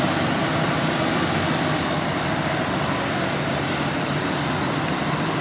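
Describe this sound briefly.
Steady low rumble of idling heavy vehicles, the diesel engines of a parked fire engine and ambulance.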